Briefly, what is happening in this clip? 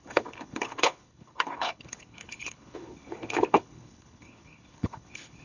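Irregular metallic clinks and taps of steel bolts being pushed through the bolt holes of a removed EGR valve and knocking against its metal body as it is handled.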